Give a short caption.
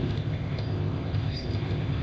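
Small Nissan outboard motor running steadily, pushing an inflatable dinghy.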